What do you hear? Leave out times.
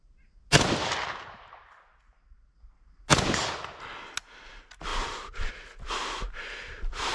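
Shots from an M1 Garand rifle chambered in .308, fired semi-automatically, mixed with the shooter's heavy breathing and movement.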